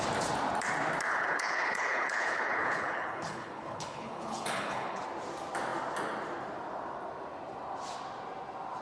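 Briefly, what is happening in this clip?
Table tennis rally.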